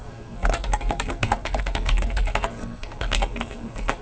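Computer keyboard typing: quick runs of keystrokes starting about half a second in, with a brief pause near three seconds before a few more.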